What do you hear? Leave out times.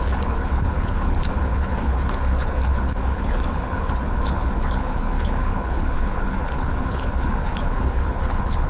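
Close-miked eating: chewing with scattered short wet mouth clicks as grilled chicken and rice are eaten by hand.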